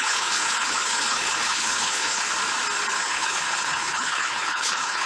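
Märklin model train running slowly along the track: a steady whirring hiss of motor and wheels, with one sharp click about four and a half seconds in.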